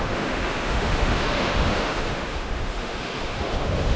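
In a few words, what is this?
ocean waves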